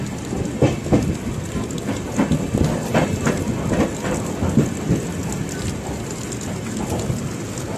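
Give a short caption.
Passenger train running through a rail yard in rain: a steady wash of rain and running noise.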